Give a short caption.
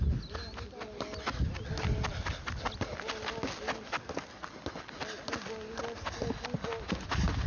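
A rapid series of sharp light taps as a footballer's feet strike the ball and the grass during a quick-feet dribbling drill.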